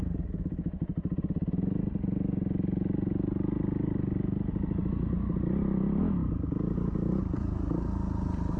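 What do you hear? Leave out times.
Yamaha WR250F's 250 cc four-stroke single-cylinder engine, heard on board while riding a dirt trail. The engine pitch rises and falls as the throttle is opened and closed.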